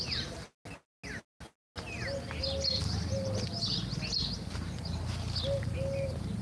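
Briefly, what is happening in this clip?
Small birds chirping and twittering, with short low cooing notes from a dove repeating in little runs.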